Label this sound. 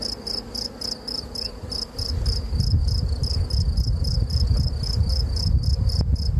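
cricket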